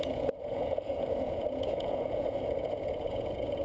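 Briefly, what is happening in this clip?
Steady, muffled rush of wind and rolling noise picked up by a camera on a cyclocross bike's handlebars as it rides over a grass course. A few brief gaps break the noise along the way.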